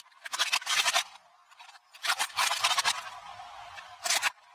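Plastic toy monster truck cracking and crunching under a car tyre: three bursts of rapid snapping crackles, the first two about a second each and the last short, near the end.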